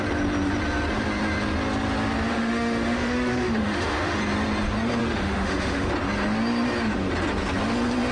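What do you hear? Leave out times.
Rally car engine heard from inside the cabin at full stage pace on gravel. The revs climb and drop again and again through gear changes and corners, over a constant rush of tyre and gravel noise.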